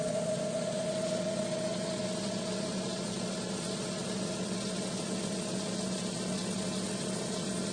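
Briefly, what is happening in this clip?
Homemade snow cannon running: the motors of a pressure washer and an air compressor give a steady hum, over the hiss of air and water spraying from the nozzle.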